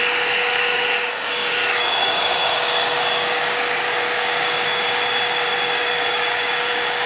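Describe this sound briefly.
Revlon One-Step paddle-brush hair dryer and styler running on hair: a steady rush of blown air with a motor whine.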